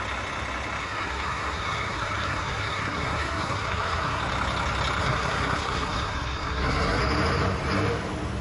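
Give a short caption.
DAF CF75 310 truck's six-cylinder diesel engine idling steadily.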